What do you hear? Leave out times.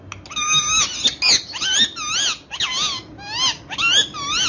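Indian ringneck parakeet chattering: clusters of short, high, warbling calls in quick succession.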